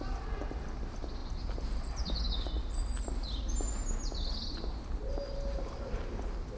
Walk at sunrise through Blumenthalstraße. Birds, a pedestrian, a bicycle passing, pupils meeting in front of a school.
Cologne, Germany, January 2014